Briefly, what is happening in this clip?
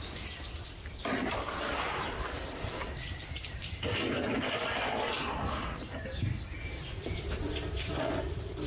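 Perforated metal skimmer stirring sugar into rose-petal syrup in a wide aluminium basin.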